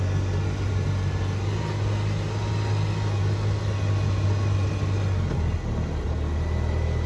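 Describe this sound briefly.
Small vehicle engine running while driving along a dirt track, its low hum stepping up and down in pitch with the throttle.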